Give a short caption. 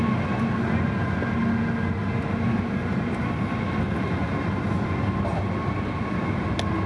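Metra commuter train running at speed, heard from the cab car.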